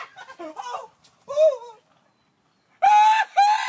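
A man's short, pained yelps and cries as he runs barefoot into a sticker patch. After a second of silence comes a loud, long, high-pitched wail that slides slowly down in pitch.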